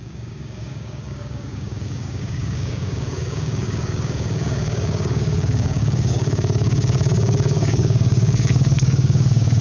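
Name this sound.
vehicle engine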